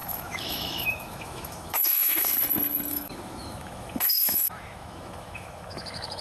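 Discs striking the hanging chains of a metal disc golf basket, the chains jangling: a longer jangle about one and a half seconds in and a short one a couple of seconds later.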